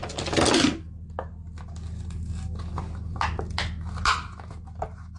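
Crinkling and rustling of toy packaging being handled, loudest about half a second in, followed by a few sharp clicks and short rustles about three and a half to four and a half seconds in, over a steady low hum.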